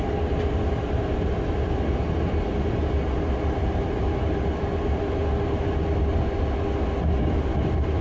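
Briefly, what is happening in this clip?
Running sound inside a Hankyu 6300 series electric train car at speed.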